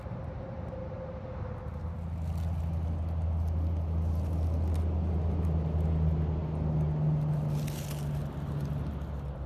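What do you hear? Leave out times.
Dry leaves and twigs crackling and scraping in scattered sharp clicks as a hand works through leaf litter to pick morel mushrooms.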